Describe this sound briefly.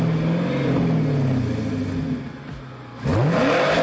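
Fourth-generation Chevrolet Camaro's LS-series V8 exhaust idling with a rumble and being revved hard by hand.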